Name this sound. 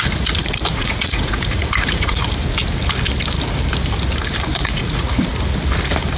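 plastic bottle handling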